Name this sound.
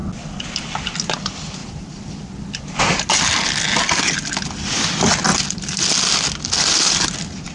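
plastic wrapping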